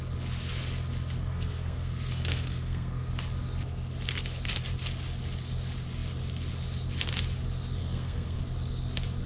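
Rice paddy herb stems being cut by hand: short sharp snips every second or two, some in quick pairs, with the leafy stems rustling, over a steady low hum.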